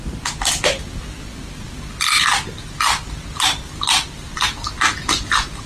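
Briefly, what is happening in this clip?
Biting and chewing a hard-frozen ice cream bar.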